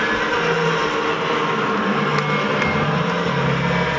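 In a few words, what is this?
crowd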